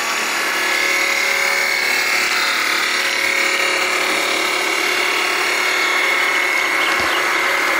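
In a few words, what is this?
electric motor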